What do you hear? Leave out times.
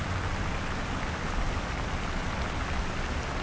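Busy city street traffic: a continuous wash of road noise over a deep engine rumble, swelling briefly several times as heavier vehicles pass.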